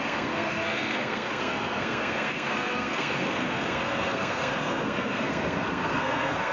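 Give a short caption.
Several racing tunnel boats' two-stroke outboard engines running at full throttle: overlapping high-pitched whines that shift in pitch as the boats pass.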